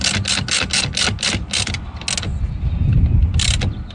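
Socket ratchet wrench clicking in quick strokes, about four a second for the first two seconds, then a couple of single strokes. It is tightening the wire terminals onto a truck battery's positive post.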